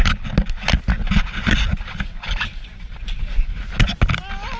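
Irregular thumps, knocks and scuffs of a camera being jostled against clothing and a plastic sled in the snow. A person's wavering yell comes near the end.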